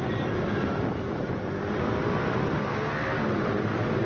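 Motorbike engines running in a dense crowd of riders, heard from a moving motorbike, with wind rushing over the microphone.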